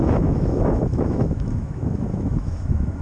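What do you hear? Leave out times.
Wind buffeting the microphone.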